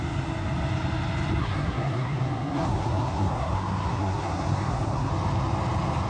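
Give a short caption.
Claas Lexion 660 combine harvester running while harvesting: a steady drone of engine and threshing machinery with a constant hum.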